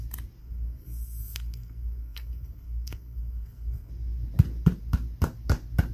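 Light clicks and taps of trading cards and clear plastic card stands being handled and set down on a wooden table: a few scattered clicks, then a quick run of about eight near the end.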